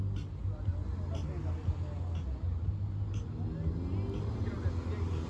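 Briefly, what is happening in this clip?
Cars driving slowly past at close range over a steady low rumble.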